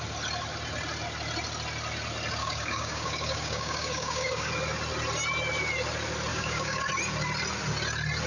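Sonalika DI 42 RX tractor's diesel engine running steadily as it pulls a rotavator through flooded paddy mud.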